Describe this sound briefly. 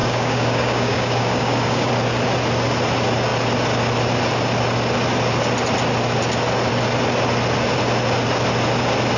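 Aircraft engine noise heard inside the cockpit on final approach: a steady drone with a strong constant low hum and a faint high whine, at an unchanging power setting.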